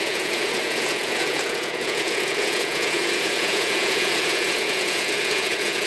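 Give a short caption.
Nearly 3000 small steel ball bearings, 8 mm across, rolling and clattering against each other on a shaken, tilted board: a continuous dense rattle of countless tiny clicks that swells and eases.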